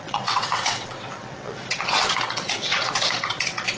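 Typing on a computer keyboard: a short run of rapid key clicks about half a second in, then a longer run from about two seconds in, over a faint steady low hum.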